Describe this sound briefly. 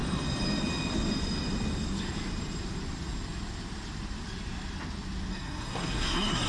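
Alstom Citadis 302 trams running on street track through a tram stop: a continuous low rolling rumble of steel wheels on rail.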